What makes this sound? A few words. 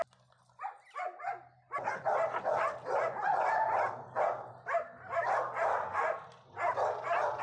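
dog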